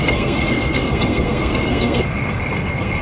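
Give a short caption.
Kenya Railways diesel locomotive 9303 running at low throttle: a steady engine rumble with a constant high whine above it.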